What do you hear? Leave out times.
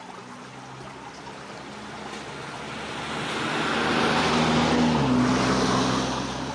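A vehicle passing on a nearby road.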